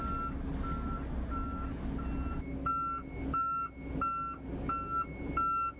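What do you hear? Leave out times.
Mitsubishi Fuso self-loader truck reversing.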